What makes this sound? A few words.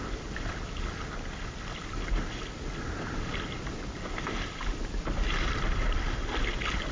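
kayak paddling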